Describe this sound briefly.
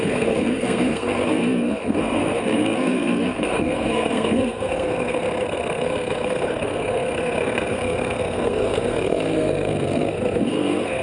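Dirt bike engine heard close up from the bike itself, revving up and down with the throttle as it is ridden over rough trail.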